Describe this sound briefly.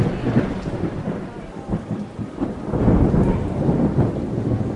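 Heavy rain falling with rolling thunder, starting suddenly and swelling and easing several times.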